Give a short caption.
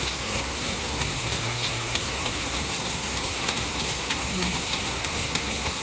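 Several paddlewheel aerators running in a shrimp pond, their paddles churning the water into a steady rushing splash, like heavy rain.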